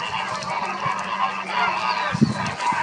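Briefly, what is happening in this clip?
A flock of greater flamingos calling: a continuous, dense chorus of goose-like honking and gabbling from many birds at once.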